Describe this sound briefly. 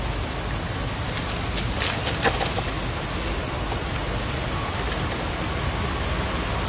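Steady low rumble and hiss of outdoor background noise.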